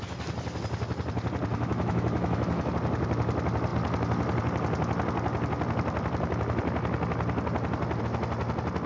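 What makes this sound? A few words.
gunfire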